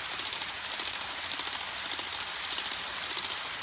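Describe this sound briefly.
Long HO scale model train of covered hopper cars rolling past on the track: a steady rattle of small metal wheels.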